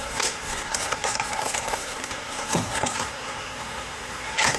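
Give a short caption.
Small cardboard retail box being handled and opened by hand.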